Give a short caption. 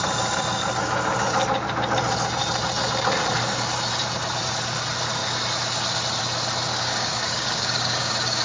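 Band sawmill blade cutting lengthwise through a mahogany log: a steady mechanical drone under a continuous high hiss from the blade in the wood.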